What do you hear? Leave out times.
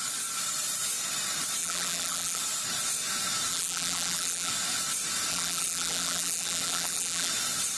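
Large vertical band saw running steadily, its blade ripping a log lengthwise into slabs: a loud, even hiss with a faint regular pulse.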